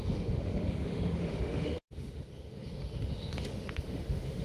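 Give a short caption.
Outdoor ambience: a steady low rumble with scattered short bird chirps.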